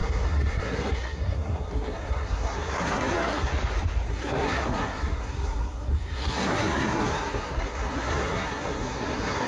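Small waves washing up on a sandy shore, with three swells of surf that rise and fall a second or two apart. Wind rumbles on the microphone throughout.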